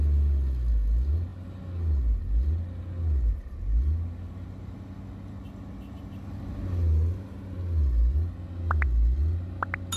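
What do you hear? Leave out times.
Komatsu PC210-8 excavator's six-cylinder diesel engine running.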